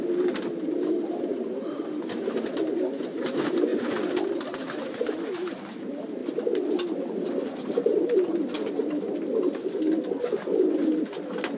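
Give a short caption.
A flock of domestic pigeons cooing continuously, many low coos overlapping.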